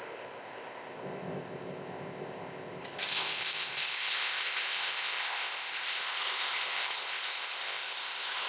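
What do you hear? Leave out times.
MIG welding arc on a steel I-beam.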